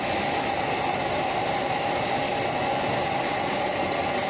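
Vacuum suction machine running steadily, drawing through a hose fitted to a car's coolant tank filler: an even rushing noise with a steady whine.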